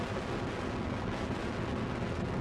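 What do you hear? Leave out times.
Steady road noise from a vehicle travelling at speed, with wind buffeting the microphone.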